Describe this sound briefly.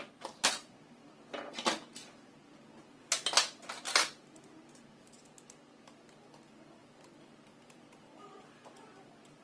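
Sharp metal clicks and clinks from tools and small parts being handled on a 24-volt alternator's exposed rectifier and brush-holder end.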